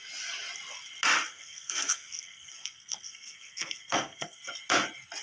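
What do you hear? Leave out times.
Metal spatula scraping and knocking irregularly against a metal karahi while stirring grated radish filling that is being fried dry to drive off its water.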